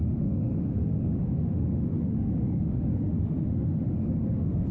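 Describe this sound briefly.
Airliner cabin noise of an Airbus A320-232 in its initial climb just after takeoff: its IAE V2500 turbofans at climb power make a dense, steady low rumble, with a faint steady hum above it.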